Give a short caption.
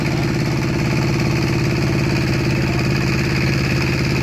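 A boat's single-cylinder diesel engine running steadily at a constant speed.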